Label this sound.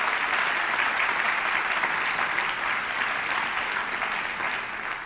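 applause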